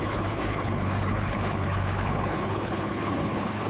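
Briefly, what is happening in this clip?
Same tractor's diesel engine running hard under load as it tries to pull a brick-laden trailer through deep mud, its note rising and falling repeatedly.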